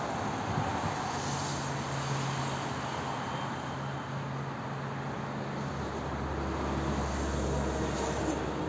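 A distant engine drones steadily. About five and a half seconds in, its note shifts lower and grows stronger.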